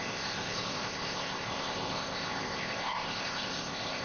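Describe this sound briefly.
N gauge model train running on an exhibition layout: a constant rushing rumble with a steady high-pitched whine over it.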